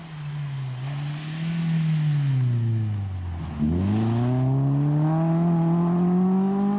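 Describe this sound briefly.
Rally car engine slowing into a corner.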